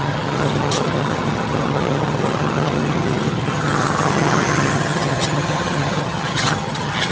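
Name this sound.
road traffic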